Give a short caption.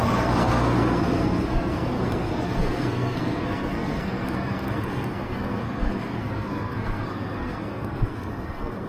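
A car passing on the road.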